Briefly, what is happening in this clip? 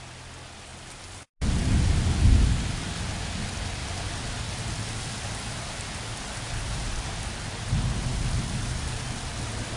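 Heavy rain pouring, with low rumbles of thunder.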